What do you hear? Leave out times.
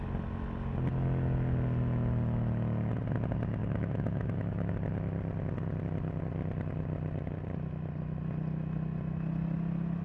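KTM 790 Duke's parallel-twin engine under way.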